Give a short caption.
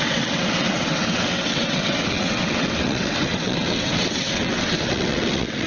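Eurocopter EC130 B4 helicopter running on the ground after start-up, its Turbomeca Arriel turboshaft and rotor giving a steady, unchanging rush with a thin high whine over it.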